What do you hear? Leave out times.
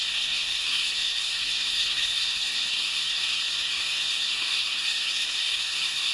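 The Leonardo AW139's PT6C-67C turboshaft engines running during start-up: a steady high turbine whine and hiss as the main rotor turns slowly.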